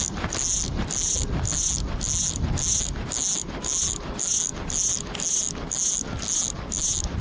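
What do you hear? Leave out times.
Fly line being stripped in by hand through the rod rings on a fly rod.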